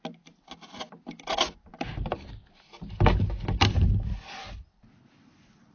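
Wooden tongue-and-groove boards and quick-grip bar clamps being worked by hand: a run of short scrapes and clicks, then heavier knocks and rubbing of wood on wood about three seconds in, dying away near the end.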